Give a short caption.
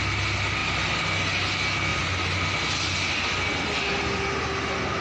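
Diesel engine of a container tractor-trailer truck running as it manoeuvres slowly, with a steady high tone over the engine.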